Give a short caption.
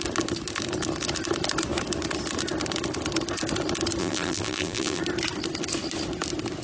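Wood fire burning in a stainless-steel rocket stove's feed tube.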